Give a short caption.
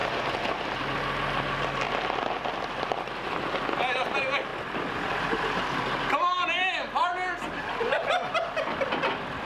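A forklift's engine running with a steady low drone under a continuous rushing noise, with indistinct voices.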